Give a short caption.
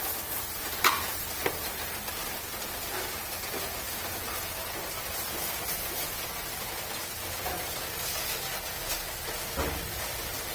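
Steady hiss with scattered sharp clicks and knocks from hand work on an electrical meter and breaker board.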